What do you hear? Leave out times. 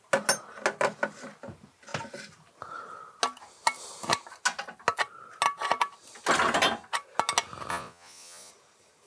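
Metal tools clinking and scraping, with ratchet-like clicks, as a spanner is fitted and a nut tightened on a moped's front end.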